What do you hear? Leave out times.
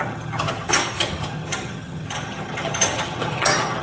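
A few faint, sharp metallic clicks and taps of an Allen key working socket-head cap screws in an aluminium extrusion frame, over near silence.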